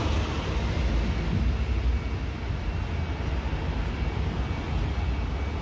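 Steady low rumble of city street traffic, with no single sound standing out.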